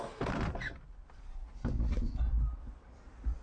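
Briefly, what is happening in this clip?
Plastic camper roof hatch being unlatched and pushed open.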